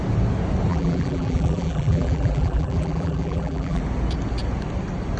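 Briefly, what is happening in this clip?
Diesel engine of a double-decker bus running at low revs, a steady low rumble.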